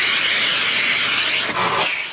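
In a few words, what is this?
vacuum cleaner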